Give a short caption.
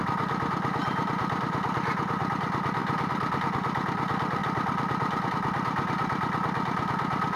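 Drilling rig's engine running steadily.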